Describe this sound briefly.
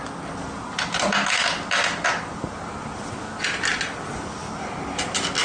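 Small screws, a nut and hand tools handled on a work surface, giving four short bursts of light clinks and rattles.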